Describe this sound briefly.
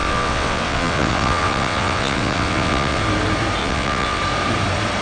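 Steady ambient rumble and hiss.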